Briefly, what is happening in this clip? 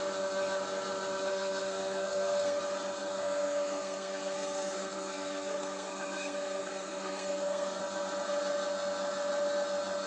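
Small electric screw oil press running steadily as it presses almonds for oil, a constant motor whine with a hiss over it.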